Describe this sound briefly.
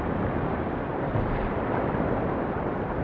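Composed soundscape evoking a volcanic eruption: a dense, low rumbling noise, heaviest in the bass, that swells and ebbs.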